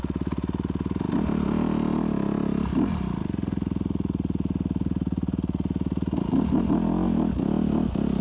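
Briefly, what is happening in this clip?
Motorcycle engine running steadily at constant revs.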